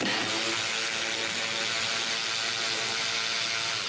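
A motor-driven machine or power tool spins up, runs steadily with a whine and a strong hiss for about four seconds, then stops.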